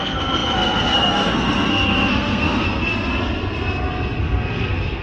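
Airplane passing overhead: a loud engine roar with a whine that falls slowly in pitch, fading a little toward the end.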